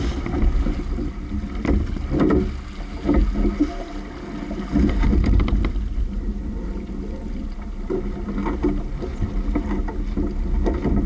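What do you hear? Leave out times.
Water rushing and splashing along the hull of a Catalina 22 sailboat under way under sail, with irregular louder splashes.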